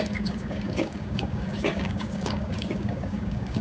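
A dog licking food off a person's fingers: faint, scattered wet licks and smacking clicks.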